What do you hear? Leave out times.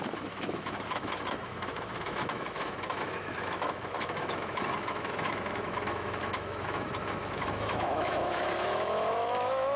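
Ariel Atom's four-cylinder engine accelerating hard.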